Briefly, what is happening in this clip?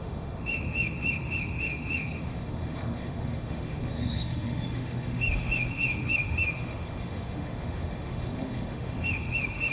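Background ambience of birds calling over a steady outdoor rumble.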